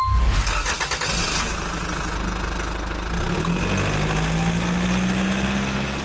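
A short bell-like ding, then an engine running and revving, its pitch rising in the middle and easing off near the end.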